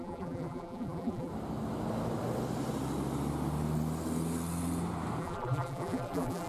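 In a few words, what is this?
bus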